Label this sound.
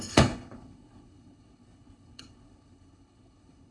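food handling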